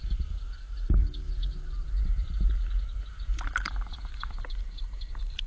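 Muffled rumbling and knocking of a GoPro in its waterproof housing as it is pushed down into shallow water. One loud knock comes about a second in, and a quick cluster of clicks a little after halfway.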